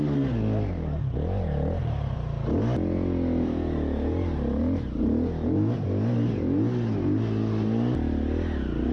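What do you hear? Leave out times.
Enduro dirt bike engine revving up and down as it is ridden along a muddy rutted trail, the revs rising and falling over and over.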